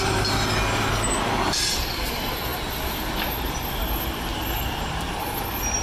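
Road traffic: vehicle engines running. A heavy engine's low hum is strongest in the first second, and a broad hiss stops abruptly about two seconds in.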